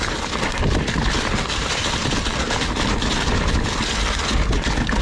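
Ibis Ripmo mountain bike riding fast over rocky trail: tyres crunching and the bike rattling and clattering over the rocks in a dense run of sharp knocks, over a steady low rumble.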